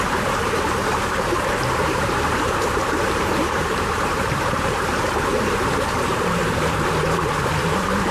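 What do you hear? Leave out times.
A shallow forest stream running steadily over sticks and stones.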